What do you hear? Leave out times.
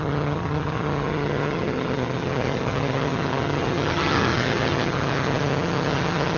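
Yamaha TRX850's 849 cc parallel-twin engine under hard acceleration.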